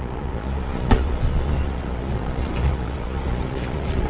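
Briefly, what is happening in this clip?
Raw chicken pieces being handled in a steel bowl of masala marinade: soft, wet handling with three short knocks or clicks against the bowl, over a steady low hum.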